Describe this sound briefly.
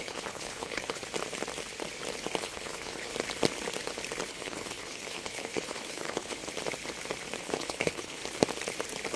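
Steady rain falling, with a dense patter of individual drops hitting a surface.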